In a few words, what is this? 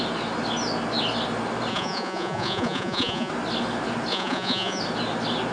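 bird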